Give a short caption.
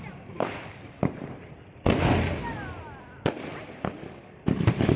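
Fireworks display.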